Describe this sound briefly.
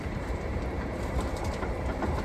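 Sprinter van driving on a gravel road, heard inside the cab: a steady low rumble of engine and tyres, with scattered small ticks from gravel under the wheels.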